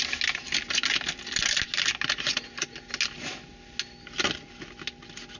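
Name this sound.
plastic bag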